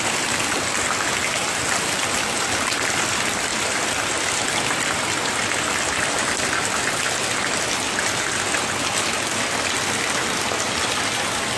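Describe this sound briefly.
Steady rain falling on trees and garden foliage: a constant hiss strewn with many small drop ticks. The uploader takes it for the rain of an approaching typhoon.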